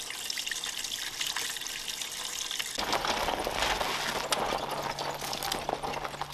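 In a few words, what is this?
pouring liquid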